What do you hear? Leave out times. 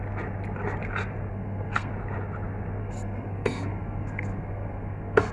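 Metal spoon and fork clinking and scraping against bowls while eating.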